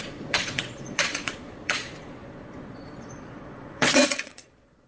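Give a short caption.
A rapid string of gunshots.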